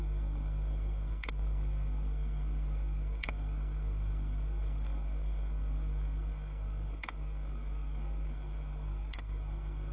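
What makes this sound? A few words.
computer mouse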